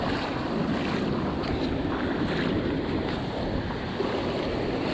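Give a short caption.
Wind buffeting the action-camera microphone over the steady wash of breaking surf, with irregular splashing of shallow water over rocks.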